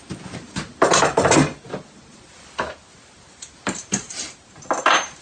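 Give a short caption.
Small metal tools and parts clinking and clattering on a workbench as they are handled.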